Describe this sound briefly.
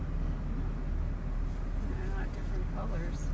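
Car engine idling with the vehicle at a standstill: a steady low hum heard from inside the cabin.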